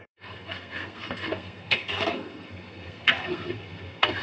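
A long metal spatula stirring and scraping pasta and string beans around a black wok, with a few sharp metal clanks of utensil against pan.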